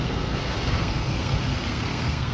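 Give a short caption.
Heavy diesel earthmoving machinery running steadily.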